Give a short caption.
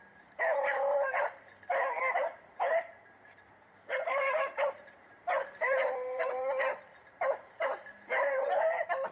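Rabbit-hunting hounds giving tongue as they run a swamp rabbit's trail: a string of short, sharp barks and longer drawn-out bawls, one call after another.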